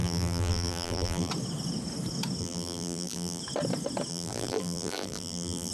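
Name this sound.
insect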